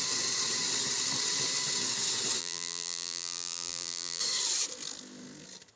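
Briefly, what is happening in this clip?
Handheld electric wet core drill running steadily under load, its water-fed core bit grinding into a concrete slab.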